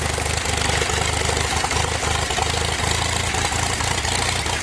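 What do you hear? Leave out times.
A 1937 Farmall F-20 tractor's four-cylinder engine running steadily while pulling a sickle mower, the mower's reciprocating cutter bar clattering through the grass.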